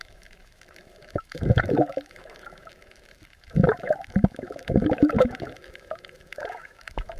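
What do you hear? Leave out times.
Water bubbling and rushing, heard underwater through a sealed camera housing.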